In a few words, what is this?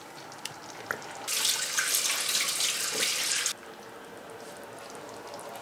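water tap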